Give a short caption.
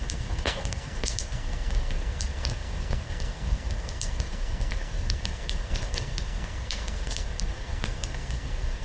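Small campfire crackling faintly, with sparse, irregular sharp pops and snaps, a few louder ones, over a low steady rumble.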